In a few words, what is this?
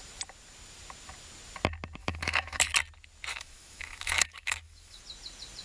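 robin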